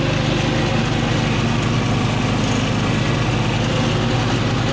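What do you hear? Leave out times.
Husqvarna Rider ride-on mower's engine running steadily under load, its front-mounted deck cutting tall rough grass and weeds.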